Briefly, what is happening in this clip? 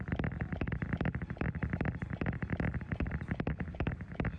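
Footfalls of a person jogging on a treadmill belt.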